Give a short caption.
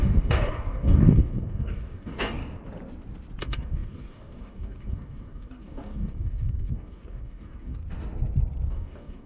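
Bicycle rolling over a steel-grating footbridge deck, its tyres rattling and clicking on the metal mesh over a low, uneven rumble.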